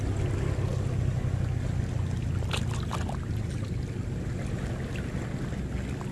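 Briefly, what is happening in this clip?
Steady low rumble of wind and water at a rocky shoreline.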